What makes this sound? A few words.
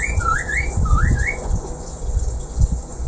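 songbird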